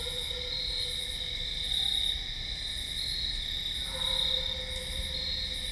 Soundscapes > Nature
Crickets & Creepy Dogs Howling at Night
Sounds of Crickets at night, along with dogs making creepy howling, barking sounds in the distance. Recorded with a ZOOM H6 and a Sennheiser MKE 600 Shotgun Microphone. Go Create!!!
dogs, creepy, eerie, scary, crickets, night, horror, howling, spooky